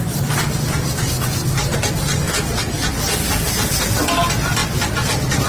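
Oil sizzling in a karahi over high gas flames: a steady hiss with many sharp crackles from about halfway through, over a continuous low rumble of the burners.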